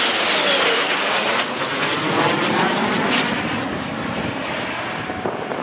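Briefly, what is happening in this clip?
Jet engines of a formation of military jets (F-35A, F-22, F-16 and A-10C) passing overhead: a loud, rushing roar with a whine that falls in pitch.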